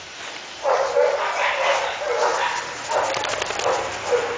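A dog whining in a series of short, pitched cries, starting about a second in.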